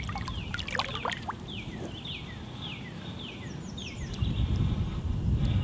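Water sloshing and splashing as a common carp is let back into the shallows, growing louder about four and a half seconds in. A bird sings short, falling notes over it.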